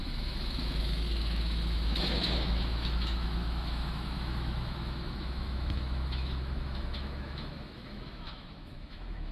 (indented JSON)
{
  "title": "坂里國民小學, Beigan Township - Small village",
  "date": "2014-10-13 15:26:00",
  "description": "next to the school, Traffic Sound, Small village",
  "latitude": "26.22",
  "longitude": "119.97",
  "altitude": "14",
  "timezone": "Asia/Taipei"
}